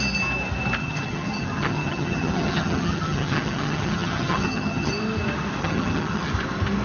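Small amusement-park ride train running along its track: a steady rumble of the train and its wheels on the rails, with a thin high squeal at the start and again about four and a half seconds in.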